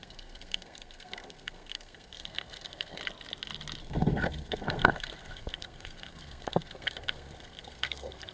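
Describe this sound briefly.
Underwater ambience heard through a camera housing: a fine, steady crackle of small clicks over a low water hiss, broken by muffled thumps and water rushes.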